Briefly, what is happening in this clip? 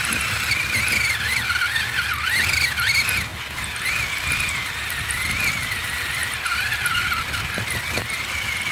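Electric motor and gear drivetrain of a radio-controlled Axial Wraith rock crawler, heard from a camera mounted on the truck: a high whine whose pitch rises and falls with the throttle, over a low rumble.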